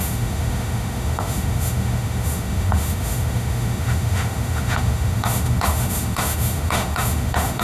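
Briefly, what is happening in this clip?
Chalk tapping and scraping on a chalkboard as words are written out by hand.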